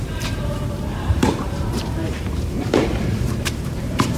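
Tennis rally on a hard court: sharp pops of racket strings striking the ball and the ball bouncing, about one every second and a half, the loudest about one and a half seconds in, with fainter pops between.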